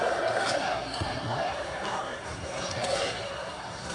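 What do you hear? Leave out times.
Basketball game in a gymnasium: a basketball bouncing on the hardwood court, with indistinct voices of players and spectators throughout.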